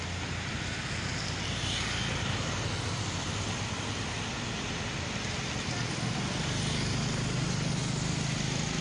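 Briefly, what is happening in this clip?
Motor traffic.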